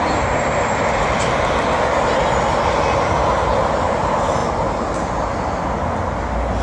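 Steady hiss of road traffic, cars passing by on the street.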